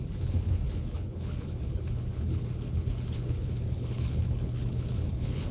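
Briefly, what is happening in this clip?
Steady low rumble of a car driving on a wet road, heard from inside the cabin: engine and tyre noise on the wet pavement, with rain hitting the windshield.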